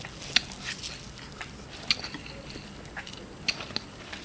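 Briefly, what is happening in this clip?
A person chewing and slurping instant noodles eaten with chopsticks: irregular wet mouth clicks and smacks.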